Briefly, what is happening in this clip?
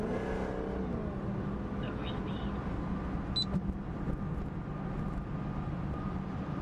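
Cabin sound of a widebody Dodge Charger SRT Hellcat cruising on a freeway: its supercharged 6.2-litre HEMI V8 drones steadily under road and tyre noise.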